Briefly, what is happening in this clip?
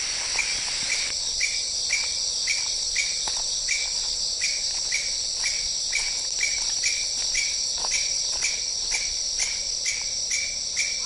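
Insects in summer undergrowth: a steady high buzz.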